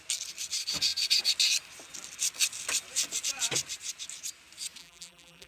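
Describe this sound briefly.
Emery paper scrubbed back and forth by hand on the metal horn contact ring of a Maruti Suzuki 800 steering hub, in quick scraping strokes. It is cleaning off a carbon build-up that has stopped the horn working.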